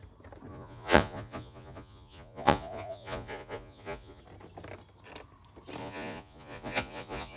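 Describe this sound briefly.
Plastic body panels and trim clips on a scooter being pried off and handled by hand.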